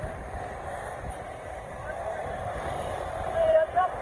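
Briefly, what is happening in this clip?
Several small motorcycle engines running at steady high revs as riders hold wheelies, with voices calling out over them.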